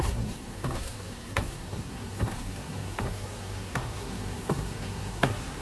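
Footsteps going down wooden stairs, a sharp knock with each step about every three-quarters of a second, over a low steady hum.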